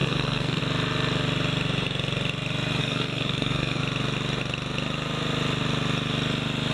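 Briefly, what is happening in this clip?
Honda HRM215 Harmony lawn mower's four-stroke engine running steadily: a formerly seized engine, freed up, now running well.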